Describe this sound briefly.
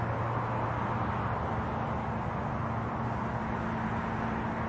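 Airliner engines at takeoff power heard across the airfield: a loud, steady engine noise.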